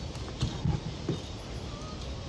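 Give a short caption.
Knife blade scraping and picking at pressed eyeshadow in a palette pan.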